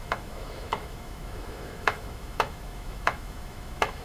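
Six faint, sharp computer mouse clicks at uneven intervals, over a low steady hiss.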